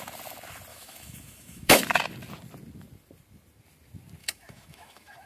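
A game bird flushing out of the grass with a burst of rapid wingbeats, then a single loud shotgun blast a little over one and a half seconds in. A fainter sharp crack follows near the end.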